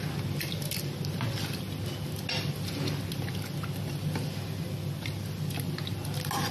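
A steel ladle stirring thin rava dosa batter, mixed to buttermilk consistency, in a steel pot: a soft wet squishing with scattered light metal clinks, and two sharper clinks about two seconds in and near the end.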